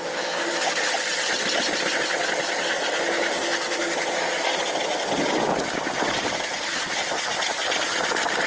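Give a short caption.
Steady hissing of high-pressure water spray in a self-service car wash bay.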